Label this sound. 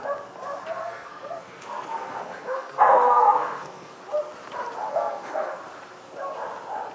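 dog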